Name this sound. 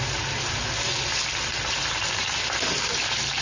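deep frying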